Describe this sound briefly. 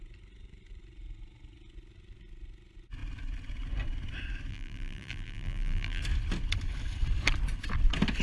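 Spinning reel being cranked as a fish is reeled up to the boat, over a low wind rumble.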